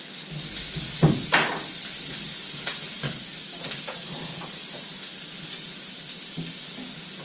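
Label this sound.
frying pan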